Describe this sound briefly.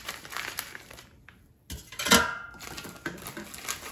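Plastic packaging crinkling and tearing in irregular bursts as frozen cod fillets are unwrapped by hand and laid in an air fryer basket.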